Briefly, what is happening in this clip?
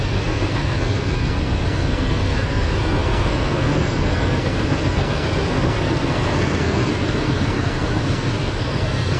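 Mixed freight train of boxcars, tank cars and covered hoppers rolling past: a steady, low rumble of steel wheels on rail.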